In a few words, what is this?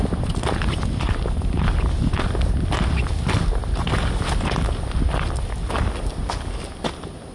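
footsteps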